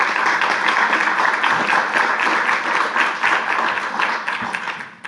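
Audience applauding: many hands clapping at once, dying away near the end.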